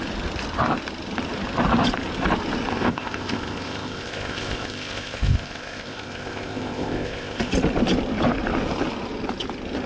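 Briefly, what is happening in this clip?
Mountain bike riding down a rough trail: a continuous rumble of tyres on dirt and rock with irregular knocks and rattles from the bike.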